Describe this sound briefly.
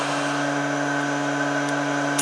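Handheld heat gun running steadily: a fan-motor hum under a rush of blown air.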